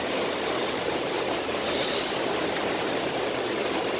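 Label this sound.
breathing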